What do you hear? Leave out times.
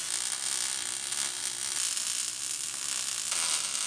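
Electric welding arc sizzling steadily as a bead is laid along a steel gusset seam on an axle.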